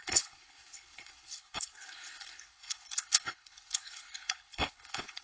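Front-wheel ABS sensor and its cable being fitted by gloved hand, with a faint rustle of handling. A few sharp little clicks and taps come in the second half.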